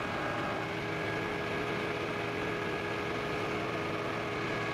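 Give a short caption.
Mack vacuum sewer truck running steadily: a continuous hum with several faint, steady whining tones over it.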